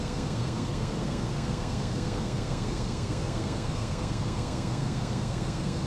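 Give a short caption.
Machine room of the E94 088 electric locomotive under way: an even rushing noise of running machinery with a steady hum underneath.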